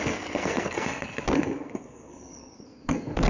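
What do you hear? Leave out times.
Fireworks going off: repeated loud bangs with crackling, and a few whistling rockets sliding down in pitch.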